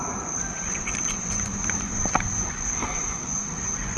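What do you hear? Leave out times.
A steady high-pitched insect chorus of evening crickets or cicadas, with small handling clicks as a bluegill is unhooked from a popper.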